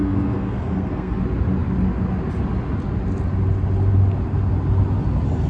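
Road traffic: a car engine running with a steady low hum over a wash of road noise, swelling a little about three and a half seconds in.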